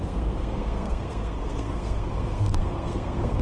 leipzig alt-lindenau, georg-schwarz-straße zwischen ecke erich-köhn-straße & ecke calvisiusstraße
sound-walk? langsam umhergehen mit mikrophonen am rucksack in der georg-schwarz-straße zwischen calvisius- und erich-köhn-straße. fahrzeuge, bauarbeiten, anwohner.